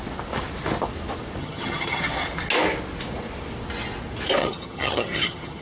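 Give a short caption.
Irregular metal clanks and knocks of tools and hardware being handled.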